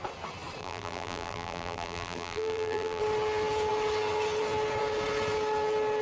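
A passenger train of blue coaches passing close by, with a steady rushing and a few wheel clicks over the rail joints at first. About two and a half seconds in, a train horn starts one long steady note that lasts to the end.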